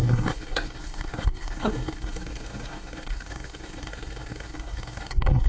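Car running in slow traffic, heard from inside the cabin through a dashcam's microphone: a low engine rumble that eases off under half a second in, then quieter running with a few sharp clicks and two short loud thumps, the second near the end.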